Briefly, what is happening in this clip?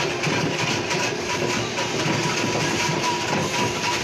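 Electric ice block crusher machine running and crushing a block of ice: a dense, irregular rattle of crunching ice over a steady motor hum.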